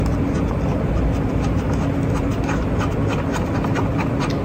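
Small screwdriver backing a small black screw out of the plastic body of a Polaroid OneStep 2 camera: faint, scattered ticks and scratches of the blade in the screw head.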